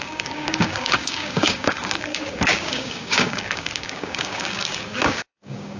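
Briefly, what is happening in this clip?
Slime being kneaded and pressed by hand: a dense run of small crackles, clicks and pops.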